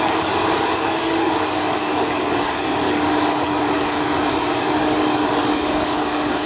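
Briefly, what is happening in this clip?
Diesel engine of a loaded FAW tractor-trailer pulling it up a hill: a steady drone with a slightly wavering hum.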